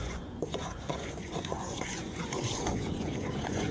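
A metal spoon stirring a dry mix of flour, polenta and sugar in a stainless steel bowl: steady gritty scraping with scattered small clicks of the spoon against the bowl.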